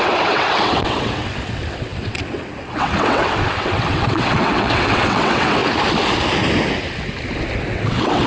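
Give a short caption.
Small sea waves lapping and washing onto a beach.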